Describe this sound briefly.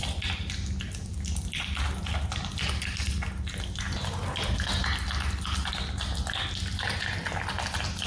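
Himalayan marmot chewing and licking a piece of jelly: rapid wet smacking and clicking of its mouth and teeth.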